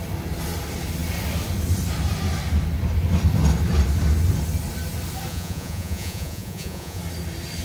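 Loaded CSX coal hopper cars rolling past: a steady low rumble of steel wheels on rail with scattered clacks, loudest about three to four and a half seconds in.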